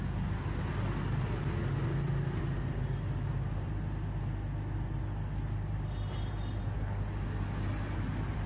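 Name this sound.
traffic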